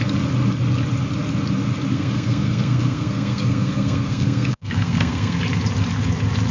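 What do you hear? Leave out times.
Hot oil sizzling and bubbling around breaded corn dogs shallow-frying in a pan, with many small crackles and spatters.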